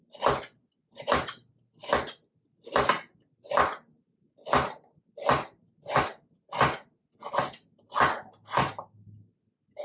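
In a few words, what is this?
vegetable slicer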